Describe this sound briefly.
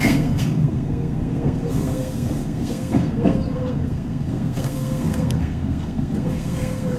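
Tobu 8000-series electric train running, heard from on board: a steady rumble with a few rail-joint clacks.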